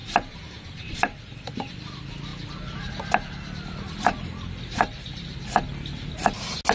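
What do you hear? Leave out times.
Hands swishing and splashing lettuce leaves in water in a metal basin, with trickling and dripping.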